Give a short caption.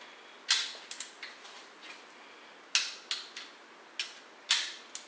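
A torque wrench ratcheting on the main bearing cap bolts of a 440 Mopar big-block as they are tightened in stages toward 85 foot-pounds.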